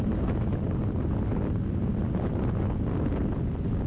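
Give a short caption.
UTV (side-by-side) driving at speed on a sandy dirt track: a steady engine and driveline drone mixed with heavy wind buffeting on the microphone.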